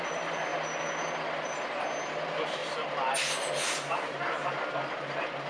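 Bus engine running, heard from inside the passenger cabin, its low note dropping slightly and then pulsing regularly in the second half. A short, sharp hiss of air from the air brakes comes about three seconds in.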